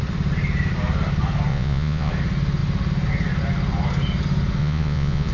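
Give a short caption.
Heavy diesel engine running steadily at low revs, a deep constant drone, with faint voices in the background.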